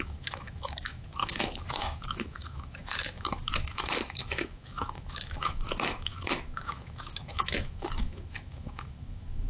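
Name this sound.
chewing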